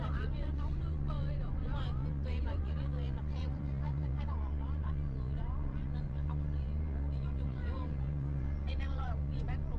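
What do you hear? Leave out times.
Loud, steady low drone of a water bus's engine heard inside the passenger cabin, with people talking over it.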